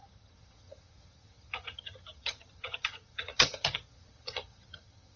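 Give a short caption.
Typing on a computer keyboard.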